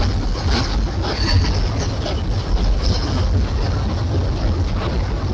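Freight train cars rolling across an elevated railway bridge overhead: a steady low rumble with scattered faint clicks from the wheels.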